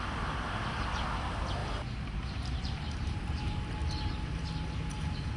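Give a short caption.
Outdoor park ambience: small birds chirping over and over, many short high chirps, over a steady low rumble.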